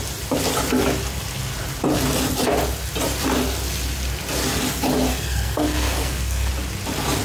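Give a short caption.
Metal spoon stirring and scraping spice-coated chicken pieces around a metal kadai, in irregular strokes, over a light sizzle of the chicken frying in oil.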